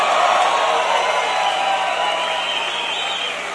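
Audience applause with some cheering, rising just before the pause and easing off gradually toward the end.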